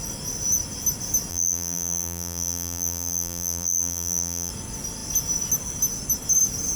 Insects sound, Dog sounds, Zoom H2n MS+XY
Hsinchu City, Taiwan, September 2017